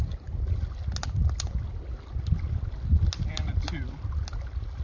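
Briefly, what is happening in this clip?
Wind rumbling on the microphone, with scattered sharp pops and crackles from a small fire of split kindling burning under a grill.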